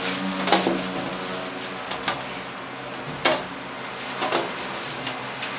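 T-shirt being handled and laid on a tabletop: a few short rustles and soft knocks of cloth and hands against the table, about five in all, over a steady background of low held tones.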